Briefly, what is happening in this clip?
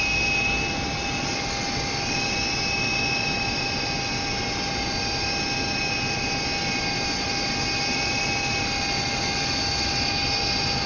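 Twister 400 V2 radio-controlled model helicopter flying: a high-pitched motor and rotor whine whose pitch wavers with the throttle.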